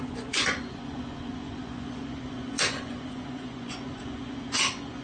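A steel scribe scratching layout lines into sheet metal: a few short, separate scrapes, the last ones near the end louder and closer together, over a steady low hum.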